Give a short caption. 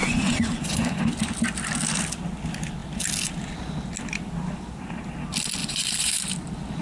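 Spinning reel being cranked to bring in a small fish, its retrieve a faint, wavering whirr, with scattered clicks of handling.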